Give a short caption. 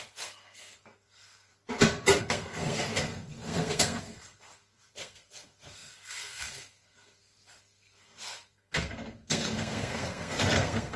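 Built-in Miele oven's door being opened with a few clicks.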